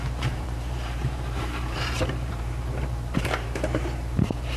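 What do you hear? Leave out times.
Paper and card handling: printed cards and inserts sliding and rustling as they are taken out of a cardboard album box, with scattered small clicks and taps.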